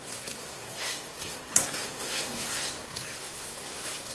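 Mashed potato, breadcrumbs and cooked vermicelli being mixed into a dough in a glass bowl, first with a spoon and then kneaded by hand: faint, soft squishing and scraping. One sharp tap a little under two seconds in.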